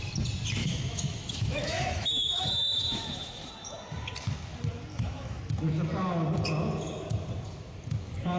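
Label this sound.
basketball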